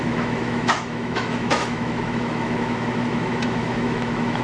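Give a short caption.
Steady mechanical hum with a few fixed tones, like running lab equipment or room ventilation.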